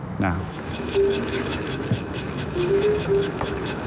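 Hands patting down a person's clothing, in quick repeated light pats with the rustle of fabric, searching for hidden pineapple.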